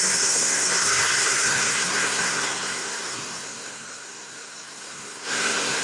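High-pressure air hissing out of the Yong Heng compressor's bleed valve as the fill lines are depressurised after a 300-bar tank fill. The hiss fades over a few seconds as the pressure drops, then a second hiss starts suddenly near the end.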